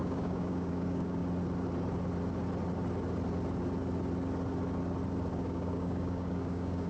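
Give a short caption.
Helicopter running with its main rotor turning, heard from inside the cabin: a steady engine and rotor drone.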